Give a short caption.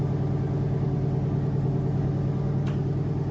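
Dodge Charger SRT 392's 6.4-litre HEMI V8 idling steadily through a Borla cat-back exhaust after a cold start, with no revving.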